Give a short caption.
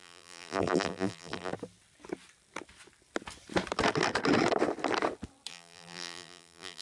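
Plastic toy figures and playset pieces being handled, with scattered clicks and two bursts of clatter and rustling.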